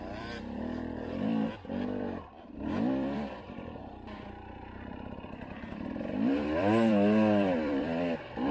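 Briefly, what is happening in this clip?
Husqvarna TE300i two-stroke enduro motorcycle engine, heard close up, revving up and down with the throttle as it rides a dirt trail.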